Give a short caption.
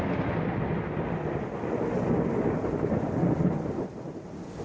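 Steady rain falling.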